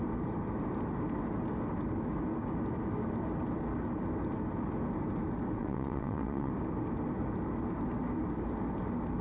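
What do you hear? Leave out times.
Cabin noise of a Boeing 737-800 taxiing: its CFM56-7B turbofans run steadily at low taxi power, a constant hum and whir with no spool-up, and a few faint ticks.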